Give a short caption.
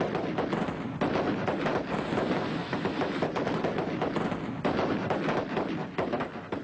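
Film-soundtrack gunfire.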